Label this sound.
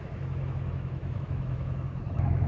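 car engine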